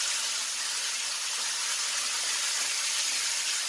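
Chopped tomatoes sizzling in hot oil in a kadhai, a steady loud hiss just after the wet tomatoes hit the tempered spices.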